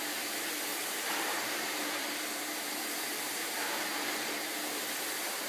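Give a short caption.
A 1985 Kerstar KV15/1 commercial canister vacuum runs steadily with a constant motor hum.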